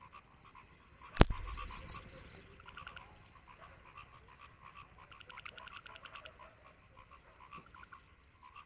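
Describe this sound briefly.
Frogs calling in rapid pulsed trills over a faint background chorus.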